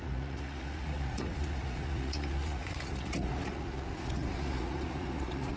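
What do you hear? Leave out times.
Steady low rumble with scattered light clicks and knocks, typical of hands and tools working around a car's accelerator pedal under the dashboard.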